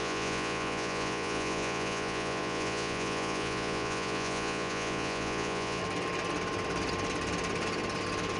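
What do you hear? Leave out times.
Cine film projector running: a steady mechanical clatter of the film transport with a constant motor hum underneath.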